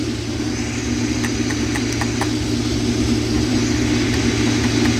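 Case combine running steadily at full throttle while harvesting corn: an even engine and threshing hum that grows slightly louder, with a few faint ticks.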